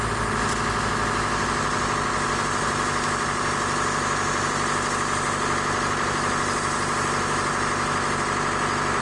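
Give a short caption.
Engine of heavy lifting equipment idling steadily.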